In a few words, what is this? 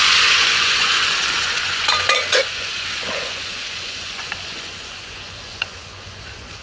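skillet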